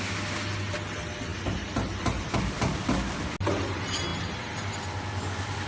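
Automatic sachet water filling and sealing machine running: a steady hum and hiss, with a run of mechanical clicks and knocks, about three a second, in the middle.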